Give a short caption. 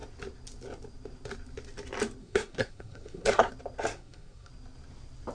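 Hands opening and handling a cardboard trading-card box: scattered taps, knocks and rustling.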